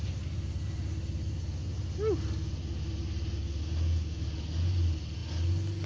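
Chevrolet Camaro's 3.6-litre V6 with an aftermarket exhaust idling with a steady low pulse, given three short, light throttle blips in the second half.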